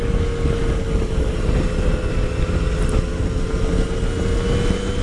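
Yamaha FJ-09's inline-three engine running at a steady cruise, its pitch holding nearly even and easing off slightly near the end, under heavy wind rush on the microphone.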